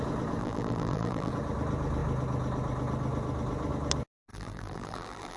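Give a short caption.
Outrigger boat's engine running steadily with a low, even hum.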